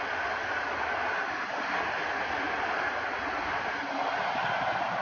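Passenger coaches of a locomotive-hauled train rolling past close by at speed: a loud, steady rush of wheels on rail.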